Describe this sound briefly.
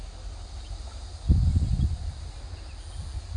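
Outdoor ambience: a steady low rumble of wind on the microphone.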